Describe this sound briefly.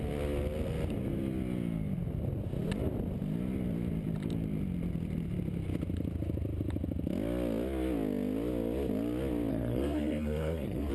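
A motocross dirt bike's engine at race pace, heard up close from on the bike. Its pitch climbs and drops again and again as it is throttled hard and shifted through the gears, and the sound is dull and muffled.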